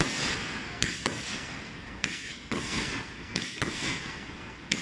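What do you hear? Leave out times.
Aerial fireworks display.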